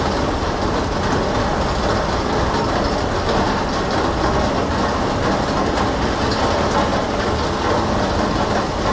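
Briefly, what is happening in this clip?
Steady heavy rain, a dense even hiss.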